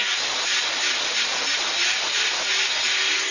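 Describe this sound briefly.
Sliding compound miter saw cutting red oak strips: the saw runs.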